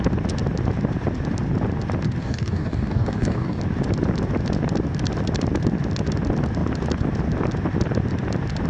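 Steady wind rushing over the microphone of a cyclist's camera while riding a road bicycle, over tyre noise from the road, with scattered faint clicks.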